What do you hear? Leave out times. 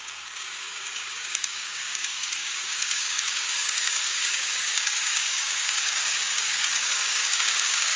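N-gauge model trains running on plastic viaduct track: a steady rushing whir of wheels and motor with occasional clicks at rail joints. It grows louder as a Chuo Line E233 model passes close by, eases off.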